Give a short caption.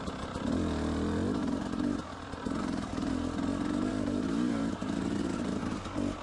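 Trail motorcycle engine running under changing throttle.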